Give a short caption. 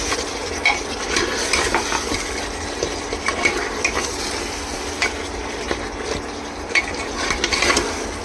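Mutton frying in oil in a pot with a steady sizzle.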